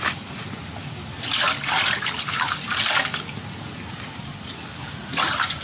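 Water poured in several uneven splashing pours over leafy greens in a woven bamboo basket, trickling through the leaves and the weave as they are rinsed. The loudest pour comes about two and a half seconds in.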